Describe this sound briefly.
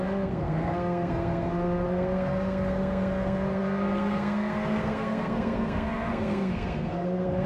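Mini stock race car's four-cylinder engine heard from inside the cockpit, running hard at high revs.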